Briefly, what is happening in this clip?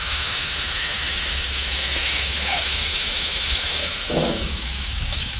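Ground beef sizzling on a hot griddle plate on a gas grill, smashburgers being cooked. The hiss is steady, swells louder in several stretches and has three brief knocks along the way.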